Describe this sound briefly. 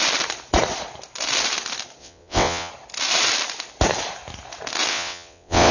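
Consumer fireworks going off.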